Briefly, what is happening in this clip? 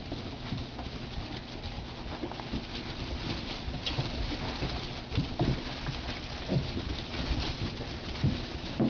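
Piglets grunting, many short low grunts scattered throughout, over a constant rustle and patter of their trotters scuffling through wood-shaving bedding.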